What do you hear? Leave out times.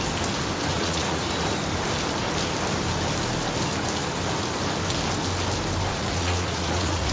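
Steady rain falling on tiled roofs and a wet paved street, an even hiss that holds at a constant level.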